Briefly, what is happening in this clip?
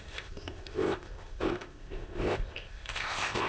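Crunching and chewing of mouthfuls of shaved ice, close to the microphone: a dense, continuous crackle of small icy crunches, bite after bite.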